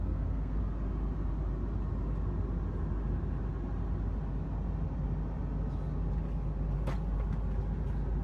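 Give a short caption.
Steady in-flight cabin noise of an Airbus A330-300 at cruise: an even low drone of engines and rushing air.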